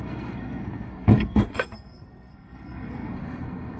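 A quick run of three or four sharp metallic knocks about one and a half seconds in, the last leaving a brief high ring, over a steady background rumble.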